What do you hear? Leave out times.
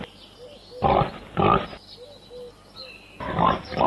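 Pigs grunting in short separate grunts, each run ending in one longer, drawn-out grunt.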